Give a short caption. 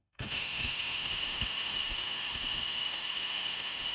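Bosch electric blade coffee grinder grinding whole coffee beans in pulses: a brief blip.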